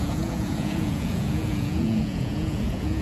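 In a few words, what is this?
wind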